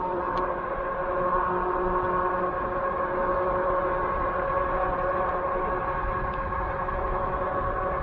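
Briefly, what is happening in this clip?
1000-watt e-bike motor whining steadily under power, its pitch rising slightly as the bike picks up speed from about 18 to 25 mph, over a low rumble of wind and tyres.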